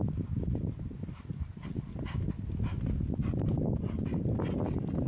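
A horse's hooves trotting on a sand arena: a dense run of dull thuds that builds toward the end as the horse comes close.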